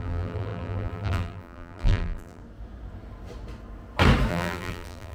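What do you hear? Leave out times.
A few separate knocks and bumps of things being handled and set down.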